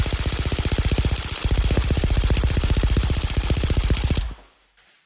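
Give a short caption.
Tokyo Marui AK Storm NGRS airsoft electric gun.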